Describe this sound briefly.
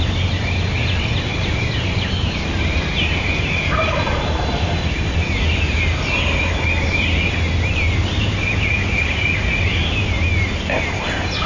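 Wild turkey gobblers gobbling from the woods at daybreak, with a few rattling, falling gobbles.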